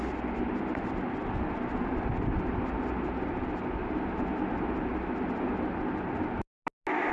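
Steady background noise without speech, an even hiss and hum that cuts out to silence briefly near the end.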